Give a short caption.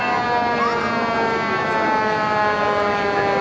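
A fire engine's mechanical siren winding down: one long tone with many overtones, falling slowly and evenly in pitch.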